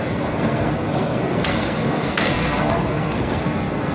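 Steady hiss and hum of a large hall's room noise, with a handful of sharp, short clicks in the second half.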